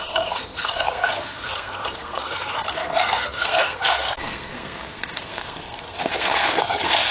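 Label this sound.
pot and spoon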